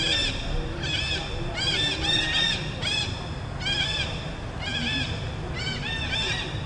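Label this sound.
animal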